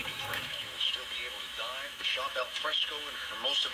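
AM broadcast news speech from a small transistor radio's speaker. The sound is thin and narrow, with steady hiss behind the voice, as the station is being tuned in with a tunable medium-wave loop antenna.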